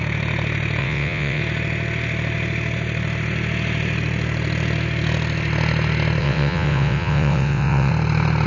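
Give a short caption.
John Deere 5050D tractor's three-cylinder diesel engine running steadily under load while pulling a laser land leveler through dry soil.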